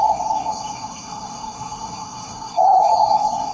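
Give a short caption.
Serendib scops owl calling.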